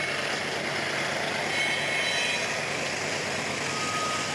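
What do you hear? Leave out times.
Covered hopper cars of a freight train rolling past: the steady rumble and clatter of steel wheels on the rails, with brief high-pitched squeals now and then.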